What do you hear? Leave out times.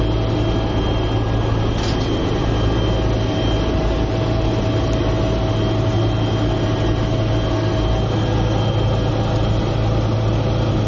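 Helicopter cabin noise in flight: a loud, steady low drone from the rotor and engine, with a thin high whine running over it.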